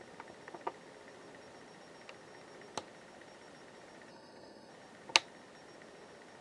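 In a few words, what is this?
camera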